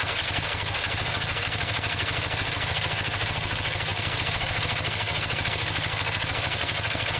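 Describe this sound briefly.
BMW R100GS air-cooled boxer twin running steadily while its carburettors are tuned and balanced against a vacuum gauge.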